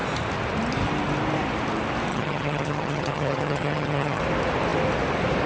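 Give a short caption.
Jet airliner engine noise.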